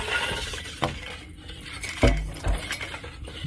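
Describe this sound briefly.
Clinks and knocks of hand well-boring: a bamboo boring pole worked in a metal casing pipe at the borehole.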